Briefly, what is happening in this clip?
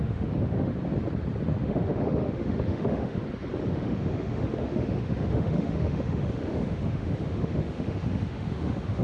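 Wind buffeting the microphone in a loud, fluctuating rumble, with ocean surf washing behind it.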